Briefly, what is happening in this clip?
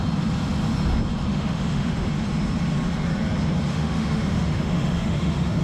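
Steady, loud machinery drone from a de-icing truck, overlaid by the hiss of de-icing fluid spraying from a hand-held nozzle onto an aircraft's wings and tail.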